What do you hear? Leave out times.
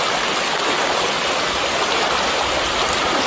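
Heavy rain pouring down onto a shallow river, mixing with the rush of the flowing water into a steady hiss.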